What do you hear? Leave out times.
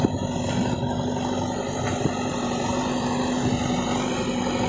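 JCB backhoe loader's diesel engine running steadily under load as its front bucket pushes a heap of soil, a continuous drone with a steady hum.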